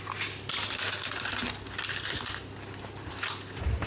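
Baking paper crinkling under hands stretching and smoothing a thin sheet of dough over a lined baking tray: scattered short crackles, thickest about a second in, with a few more later.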